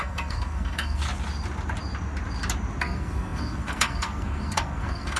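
Light clicks and taps of steel cabinet panels being handled and lined up for screwing, over a steady low rumble. A faint high pip repeats about twice a second.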